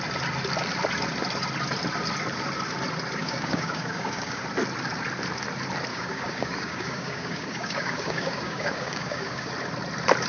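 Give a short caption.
Swimming pool water trickling steadily, with a few faint clicks here and there.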